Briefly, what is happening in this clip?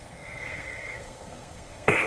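A man sniffing a turkey egg held under his nose: faint breaths through the nose.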